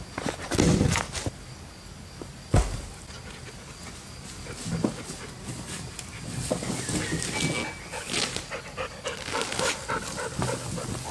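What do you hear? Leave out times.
Dog panting, with a few sharp knocks.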